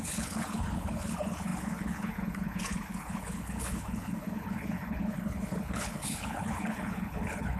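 Small fishing boat's engine running steadily underway, a low, rapid pulsing drone, with a few brief sharp sounds now and then.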